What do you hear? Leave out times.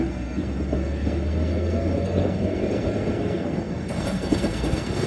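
Covered hopper car rolling slowly on the track.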